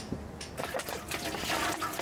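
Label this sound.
pouring water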